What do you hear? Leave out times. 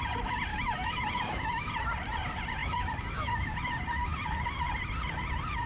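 A flock of geese honking and calling, many overlapping calls at once.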